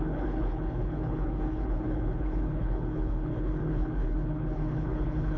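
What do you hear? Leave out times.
Kurobe Gorge Railway trolley train running along the line, a steady rumble with a constant motor hum.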